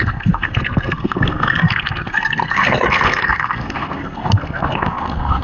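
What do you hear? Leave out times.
Underwater sound heard through a diver's camera: water swishing and gurgling.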